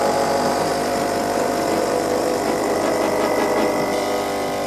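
De'Longhi ECP3420 espresso machine's vibration pump running steadily, pushing water through the coffee puck as a shot is pulled.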